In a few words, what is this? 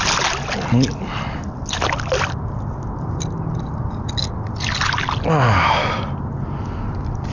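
fish splashing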